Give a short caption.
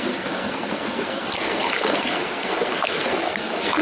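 Stream water running steadily, with scattered splashes and clicks as hands wash chillies in the water.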